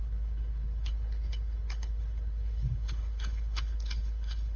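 Irregular small metallic clicks and ticks of aluminium standoffs and steel screws being handled and screwed by hand into a carbon-fibre drone frame, growing busier in the second half. A steady low hum runs underneath.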